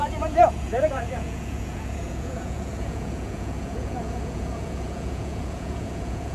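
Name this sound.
bus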